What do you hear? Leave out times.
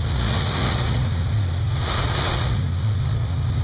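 Engine of an Ocean Dynamics Ribworker rigid inflatable boat running steadily under way, a loud low hum over the rush of wake water and wind on the microphone.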